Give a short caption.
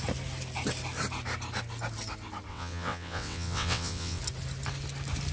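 A Rottweiler panting close up as it rolls on its back in grass and dry leaves, with many short crackles and rustles from the leaves under it.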